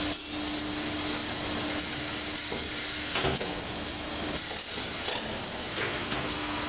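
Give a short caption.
A shrink-film bundling machine with a cardboard-pad inserter running: a steady mechanical hiss and a hum, with sharp knocks and clatter every so often.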